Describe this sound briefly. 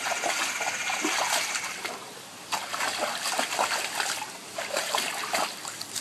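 A German shorthaired pointer wading in a shallow creek: faint, irregular splashing and sloshing of water around its legs as it steps and feels about with its feet, over the light trickle of the stream.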